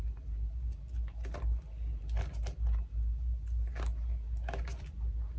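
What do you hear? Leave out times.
Clear plastic binder pocket sleeves crinkling and rustling as pages are turned and handled, with many scattered light taps and clicks over a steady low hum.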